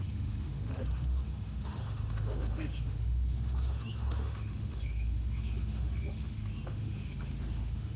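A steady low drone of a motor running, louder through the middle, with faint bird chirps over it.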